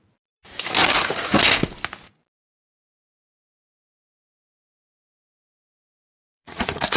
Distinct sounds of opening a paper envelope, pulling out a letter and moving the paper around in different ways. This was originally recorded for a theatre play with a pantomime sequence of handling a letter. Recorded with a matched pait of Rode NT 5 Microphones.
crumple, letter, paper, rustling, tear